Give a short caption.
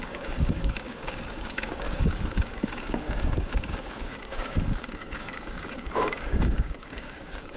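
Mountain bike being ridden over rough ground: irregular thumps and rattles as the bike hits bumps.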